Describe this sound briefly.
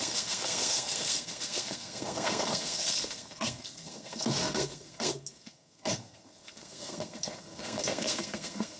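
Mesh sifting bags rustling and scraping as they are handled inside a plastic bucket.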